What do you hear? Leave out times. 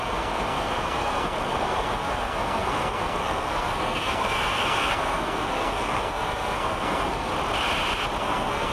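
Weight-shift trike in cruise flight: a steady rush of wind over the wing-mounted microphone mixed with the drone of the trike's engine and pusher propeller, with a brief higher hiss now and then.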